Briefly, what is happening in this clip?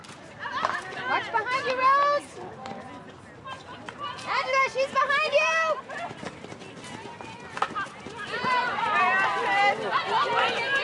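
People talking and calling out in several bursts, with scattered sharp clicks of field hockey sticks striking the ball.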